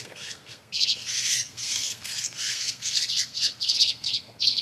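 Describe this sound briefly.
Small birds chirping and twittering in dense, rapid runs of high calls.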